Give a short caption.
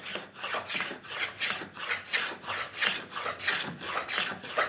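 A soft-faced mallet taps a spalted beech board into a jig in two quick runs of knocks.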